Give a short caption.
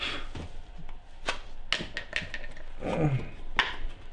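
Foam-bead slime being kneaded and squeezed by hand, two lumps worked together, giving irregular crisp clicks and crackles.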